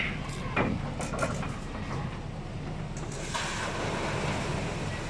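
Construction-site noise: an engine running steadily, with a few scattered knocks and clatter.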